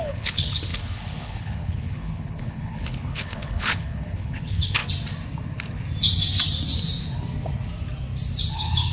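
Steady low outdoor rumble with scattered small clicks and brief high chirping, and a couple of short squeaky calls near the end.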